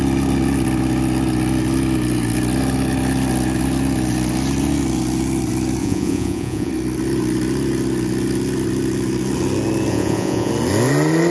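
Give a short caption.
A low, steady engine drone.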